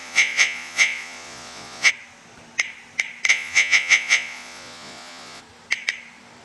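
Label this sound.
keyboard clicks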